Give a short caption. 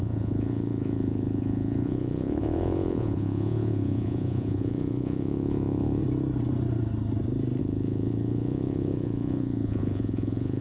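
MRF 140 RC-Z pit bike's four-stroke single-cylinder engine running while the bike is ridden along a dirt trail. Its pitch rises and falls with the throttle.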